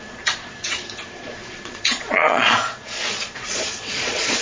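Sounds of hand-eating: a few small mouth and food clicks, then a sudden loud burst of breath from one of the eaters a little after two seconds, followed by softer breathy sounds.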